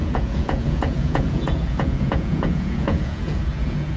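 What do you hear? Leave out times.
A cleaver chopping roast meat on a chopping block in rapid, regular strokes, over a steady low rumble.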